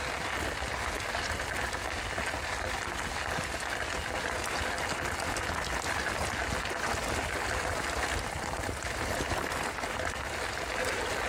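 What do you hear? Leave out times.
Bicycle tyres rolling over a gravel and dirt track, a steady dense crackle.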